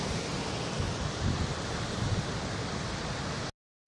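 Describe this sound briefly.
Sea surf washing and breaking over rocks on a rocky shore: a continuous rushing wash with a low rumble underneath.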